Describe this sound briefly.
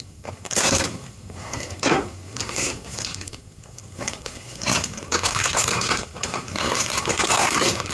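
Clear plastic bag crinkling and rustling in irregular bursts as it is handled and opened, with a couple of sharp knocks.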